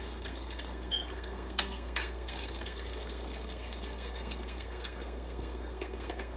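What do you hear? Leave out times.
Dog eating steamed spaghetti squash from a stainless steel bowl: faint wet licking and chewing, with scattered small clicks and clinks against the bowl, over a steady low hum.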